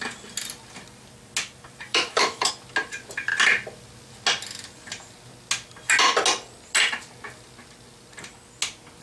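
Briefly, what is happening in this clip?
Torque wrench and socket clicking and clinking on the cylinder-head nuts, nut after nut, as each is rechecked at 20 foot-pounds on a freshly rebuilt two-stroke top end. The sharp metallic clicks come in irregular clusters.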